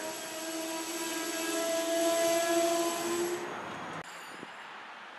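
Train horn sounding one long chord of several steady tones for about three and a half seconds, growing louder, over the noise of a train. The sound drops off suddenly about four seconds in.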